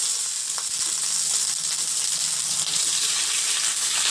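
Raw chicken pieces shallow-frying in a little hot oil: a loud, steady sizzle with fine crackling, and a couple of light knocks near the start.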